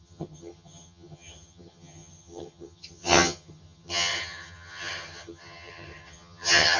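Cats lapping catnip tea from a stainless-steel bowl, a faint run of soft ticks. About three seconds in there is one sharp burst of breath, followed by two longer breathy huffs near the middle and near the end.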